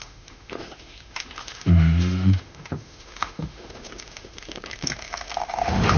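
Small liquid drips and light clicks of a drink being handled at a table, with a short low hum from a voice about two seconds in. Near the end a noisier gurgling liquid sound builds up, like a drink drawn through a straw.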